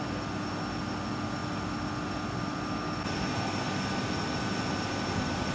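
Hydroelectric turbine and generator running under load: a steady, loud mechanical drone with several steady whining tones on top.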